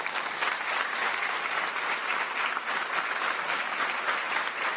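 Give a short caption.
A large audience applauding: many hands clapping in a dense, steady patter.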